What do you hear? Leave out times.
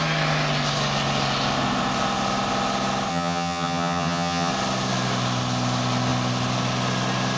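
Fire engines' motors and pumps running while water sprays from hose lines.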